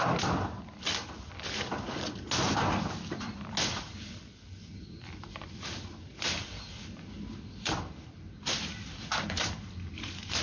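A hand blade hacking through thick grass and weeds: irregular sharp swishing chops, roughly one a second, some in quick pairs.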